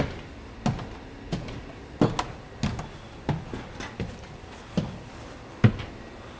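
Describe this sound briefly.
Footsteps climbing a flight of stairs.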